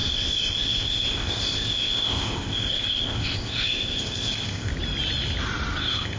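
A songbird singing in woodland: runs of quick, high chirping notes, phrase after phrase.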